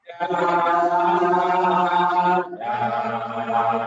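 Male voices chanting a Javanese Buddhist prayer in long drawn-out notes, heard over a video call. There is a brief break just after the start, then one long held note, then a lower one that carries on past the end.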